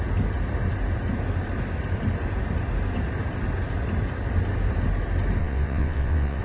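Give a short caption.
Steady low rumble of a car driving, heard from inside the cabin: engine and road noise with no distinct knocks or strokes.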